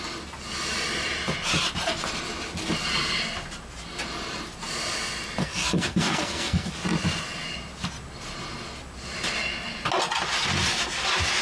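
Dough being handled and cut with a knife on a floured wooden board: soft rubbing and scraping, with a few light knocks and one sharper knock about ten seconds in.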